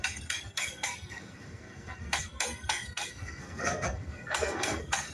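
Freight train's coal hopper wagons rolling past, their wheels clacking over rail joints in quick groups of sharp metallic knocks over a low rumble.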